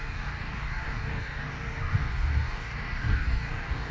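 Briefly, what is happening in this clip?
Steady outdoor background hiss with a faint buzzing hum and no voices.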